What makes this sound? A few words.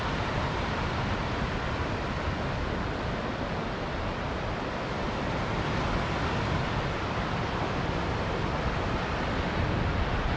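lake waves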